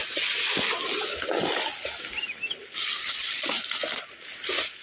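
Rustling and crunching of grass and brush in short, irregular bursts, with a few crisp snaps and a faint high chirp near the middle.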